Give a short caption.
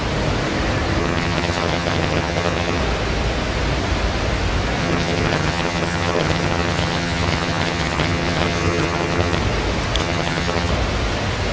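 Steady, even rushing noise with a low rumble beneath it, unchanging throughout and with no voices.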